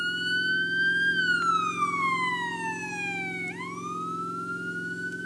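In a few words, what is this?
siren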